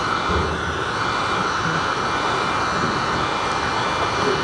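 Handheld heat gun running, its fan blowing hot air onto vinyl wrap film as a steady blowing hiss.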